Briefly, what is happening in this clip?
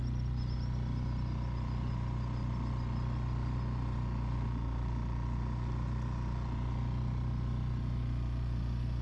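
Mercury F 3.5 four-stroke outboard motor running steadily at a constant speed.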